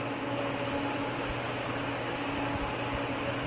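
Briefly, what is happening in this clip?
Steady mechanical hum and hiss like a running fan or air conditioner.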